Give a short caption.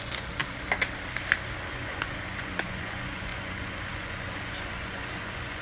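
A cat clawing and biting at a plastic slipper on a hard floor.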